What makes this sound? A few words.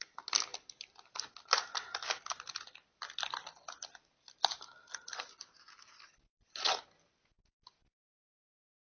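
foil wrapper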